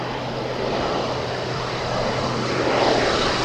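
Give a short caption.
Twin-turboprop aircraft with landing gear down flying low overhead: engine and propeller noise builds up, peaks and falls in pitch as it passes.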